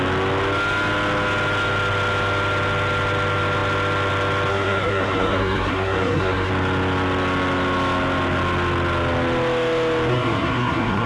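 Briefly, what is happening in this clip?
Powered parachute's engine and propeller running in flight, loud and steady.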